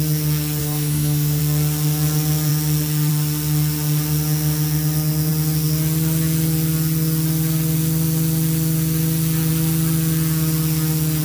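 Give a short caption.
Multirotor's brushless motors and propellers humming steadily in flight, close to the microphone.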